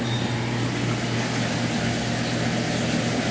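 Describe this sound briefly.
Aquarium equipment running with a steady low electrical hum over a soft even hiss.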